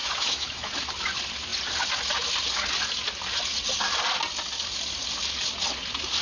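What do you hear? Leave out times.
Tap water running and splashing onto stainless steel plates as they are rinsed by hand, with metallic clinks of the steel dishes knocking against each other now and then.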